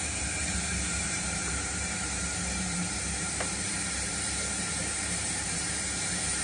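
O gauge model tank locomotive creeping forward, its electric motor and gears giving a faint, steady whir with wheel noise on the rails. There is one faint click about halfway through.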